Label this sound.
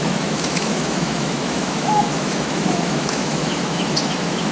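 outdoor ambience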